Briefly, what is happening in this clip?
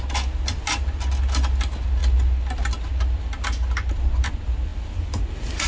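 Plastic clicks and taps of a compact disc being handled and pressed onto the spindle in the open tray of a 1995 CEC Chuo Denki 550CD CD player.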